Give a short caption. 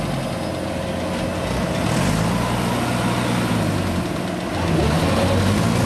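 Yanmar AW82V combine harvester's diesel engine running under load while the machine sits bogged down in deep mud.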